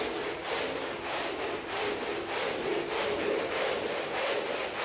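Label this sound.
scrubbing brush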